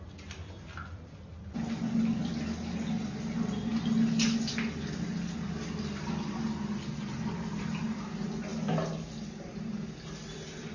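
Water running and splashing into a bathroom washbasin, poured from a jug over a cat being rinsed of shampoo. It starts suddenly about one and a half seconds in, after a quieter moment, and then runs on steadily with a few louder splashes.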